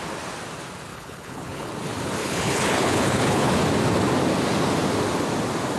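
Ocean surf on a beach: after a lull, a wave swells in about one and a half seconds in, peaks and slowly washes back out.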